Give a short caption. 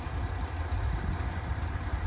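Diesel engine of a JR Shikoku 1550-type railcar idling at the platform.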